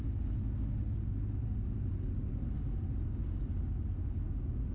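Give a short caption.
Road noise inside a car cabin at highway speed: a steady low rumble of engine and tyres.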